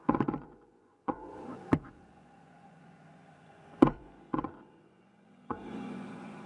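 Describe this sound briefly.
Road rumble and rattling picked up by a camera on a moving bicycle.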